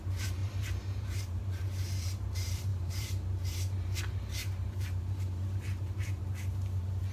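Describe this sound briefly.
Double-edge safety razor scraping in short, quick strokes over a lathered, already-shaved scalp on a touch-up pass, with a steady low hum underneath.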